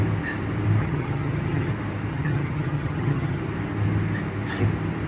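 A low, steady background hum that swells and fades slightly, over a faint hiss.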